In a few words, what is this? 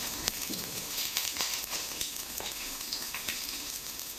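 frying eggs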